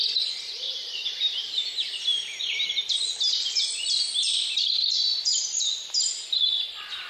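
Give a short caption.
Several songbirds singing at once.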